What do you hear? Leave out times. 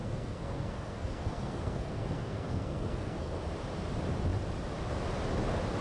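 Wind buffeting the microphone over breaking surf.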